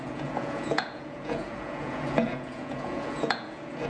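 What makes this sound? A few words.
metal shaper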